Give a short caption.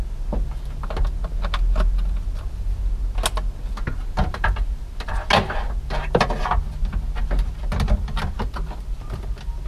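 Scattered clicks and plastic knocks from a 2005 Chevrolet Impala's climate control panel being plugged in and pressed into the dashboard.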